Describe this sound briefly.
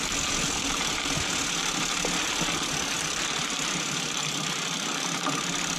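Mountain bike rolling over a rocky dirt singletrack: tyre crunch and bike rattle.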